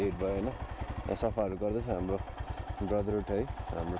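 Motorcycle engine running at low speed with a steady low pulse, heard from the rider's seat, with a man's voice talking loudly over it.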